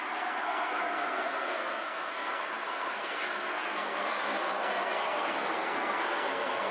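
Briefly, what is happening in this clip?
Bombardier Global 6000 business jet's twin Rolls-Royce BR710 turbofans on final approach to land.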